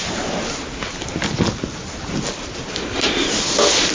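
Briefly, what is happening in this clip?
Warm terry-cloth facial mitts wiping over a bearded face to wash off cleanser: faint, scratchy rubbing of towelling against beard and skin that swells and fades with each slow stroke, with a few light taps.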